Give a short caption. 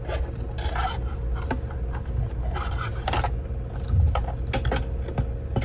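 Hard plastic router housing and its front panel being handled and fitted together: scattered clicks, taps and scraping.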